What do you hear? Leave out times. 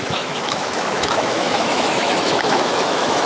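Fast river rapids rushing steadily.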